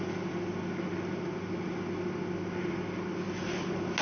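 Steady low hum of a kitchen appliance. Near the end, a sharp clink of a metal spoon against a dish as ricotta is scooped out.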